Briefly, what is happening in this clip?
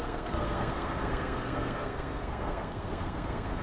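Royal Enfield Interceptor 650's parallel-twin engine running at highway cruising speed, under a heavy rush of wind and road noise.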